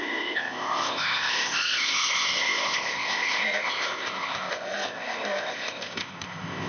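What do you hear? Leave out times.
Drift cars' engines revving up and down repeatedly as they slide through the corners, with tyres screeching on the asphalt.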